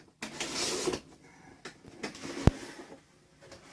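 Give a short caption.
Cardboard subscription box being opened and handled: rustling and scraping.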